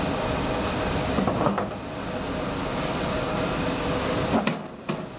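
Briquette-making machinery running with a steady mechanical hum and rumble, faint regular ticks about once a second, and two sharp clicks about four and a half seconds in as the sound briefly dips.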